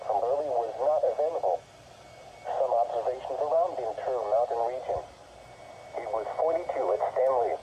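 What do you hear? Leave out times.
An automated NOAA Weather Radio voice reading weather observations for towns, heard through the small speaker of a Midland weather alert radio. The sound is thin and narrow, and the voice speaks in phrases with short pauses between them.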